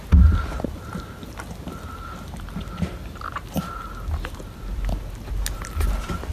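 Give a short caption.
Newborn puppies suckling at their mother's teats: faint, rapid wet clicking and smacking of nursing mouths.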